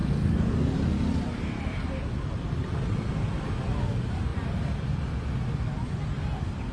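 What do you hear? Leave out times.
Steady low rumble of road traffic.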